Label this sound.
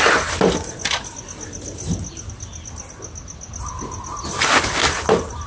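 rooster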